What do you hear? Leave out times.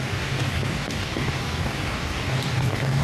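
Heavy rain falling through trees: a steady patter with many separate drops tapping sharply close by, over a steady low rumble.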